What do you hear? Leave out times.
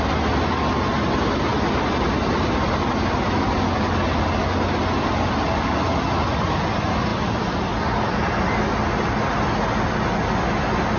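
Steady, loud drone of the running machinery in a ship's engine room, with a low hum beneath it that stays even throughout.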